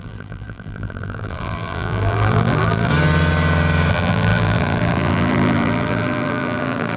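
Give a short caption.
Two-stroke paramotor engine running at a low steady speed.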